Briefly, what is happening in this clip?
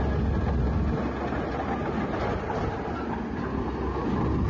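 Heavy diesel earthmoving machine running, with a steady low engine hum and a continuous rattling clatter.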